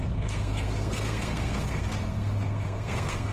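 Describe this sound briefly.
Inside a city bus: the engine rumbles steadily.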